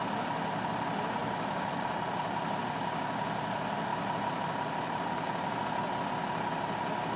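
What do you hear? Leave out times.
Fire engine idling steadily at the scene, with a steady whine running through the engine noise.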